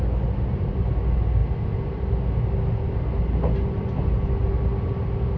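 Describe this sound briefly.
Seibu 10000 series limited-express train running at steady speed, heard from inside the car above the line breaker: a continuous low rumble of wheels and running gear with a steady hum.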